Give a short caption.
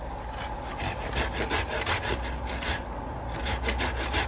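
Hand pruning saw cutting through a plum tree branch.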